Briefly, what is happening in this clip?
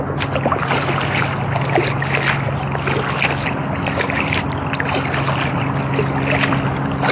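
Kayak paddle strokes on an inflatable kayak, water splashing and dripping in irregular small bursts.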